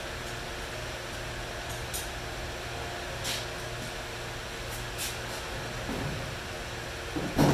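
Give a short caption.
A steady low hum of workshop background noise.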